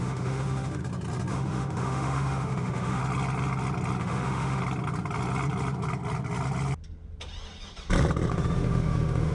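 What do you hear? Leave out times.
Modified C6 Corvette V8 idling through a Billy Boat PRT axle-back exhaust, fed by headers and an x-pipe with no catalytic converters, with a BTR cam.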